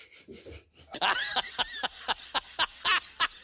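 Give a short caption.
Lion vocalizing: a rough, noisy growl.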